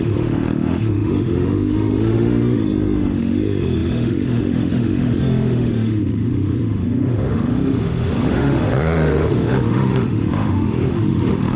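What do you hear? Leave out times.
An SSR pit bike's small single-cylinder four-stroke engine, heard close up from on board, revving up and easing off again and again as the bike is ridden hard around a dirt track.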